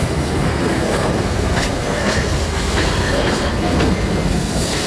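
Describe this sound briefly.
Freight train cars (open hoppers and boxcars) rolling past at close range: a steady rumble of steel wheels on the rails, with faint high wheel squeals now and then.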